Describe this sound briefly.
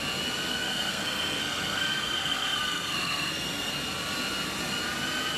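Rotovac rotary extraction wand running on carpet, fed by a truck-mounted hot-water extraction machine: a steady high-pitched vacuum whine over a rush of air.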